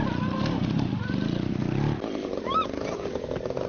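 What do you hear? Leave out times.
Trials motorcycle engine running at low speed and blipped in short bursts of throttle while the bike is ridden slowly over rocks.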